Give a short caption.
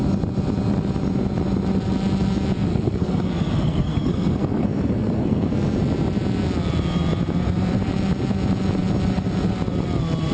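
Drone's electric motors and propellers buzzing loud and steady as it climbs, heard from close up on the drone itself.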